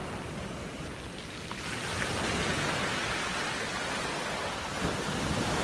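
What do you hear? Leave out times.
Small waves breaking and washing up over a pebble beach.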